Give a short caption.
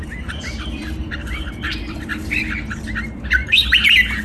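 Caged red-whiskered bulbul singing: short, bright chirpy phrases one after another with brief pauses between them.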